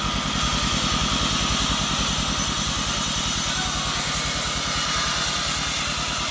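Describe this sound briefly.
Band sawmill running steadily, its vertical blade ripping albasia wood lengthwise, a continuous machine drone with a high hiss.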